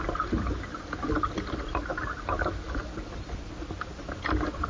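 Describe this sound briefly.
A canoe being paddled: paddle strokes splashing and dripping in the water, with irregular sharp clicks and knocks.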